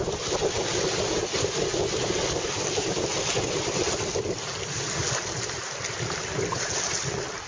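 Steady wind noise on the microphone over water rushing and splashing past the hull and outrigger floats of a Hobie Tandem Island sailing trimaran moving through choppy water.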